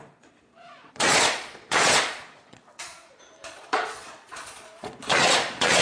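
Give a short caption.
Milwaukee cordless battery trim nailer firing nails up through ceiling panel molding: about eight sharp shots, singly and in quick pairs. Lighter knocks and taps come between them as the molding frame is pressed into place.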